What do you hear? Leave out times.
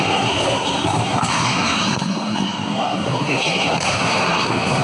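Volleyballs being struck and bouncing on an indoor court in an echoing gym.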